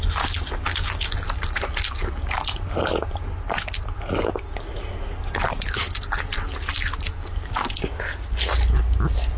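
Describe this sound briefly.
Close-miked biting and chewing of crunchy rice-paper-wrapped rolls: many irregular crisp crackles and crunches over a low hum.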